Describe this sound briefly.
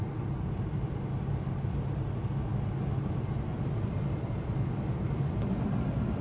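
Steady low rumble of an airliner cabin in flight: engine and airflow noise.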